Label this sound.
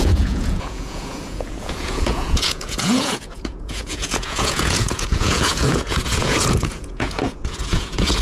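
packaging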